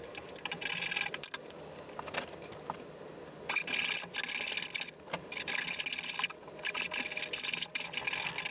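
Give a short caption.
Coping saw cutting the waste between dovetail tails in a wooden board: quick back-and-forth sawing strokes.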